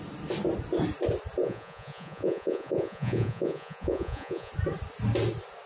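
Handwriting on a whiteboard with a marker: a faint run of short, irregular squeaks and scratches, one for each pen stroke.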